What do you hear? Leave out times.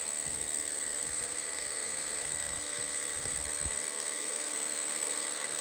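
Cordless hammer drill with a long masonry bit boring into a concrete slab, running steadily with a constant high whine.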